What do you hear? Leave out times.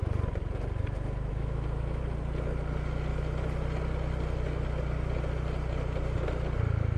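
Small motor scooter being ridden: steady engine and road noise under heavy wind rumble on the microphone.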